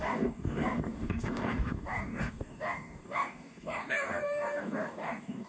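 An animal calling over and over in short yelping calls, two or three a second, with one longer held call about three and a half seconds in. A low rumble of handling runs under the first half.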